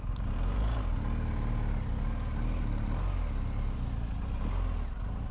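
BMW R 1250 GS boxer-twin engine running at low revs while the motorcycle rolls slowly to park, its pitch wavering slightly.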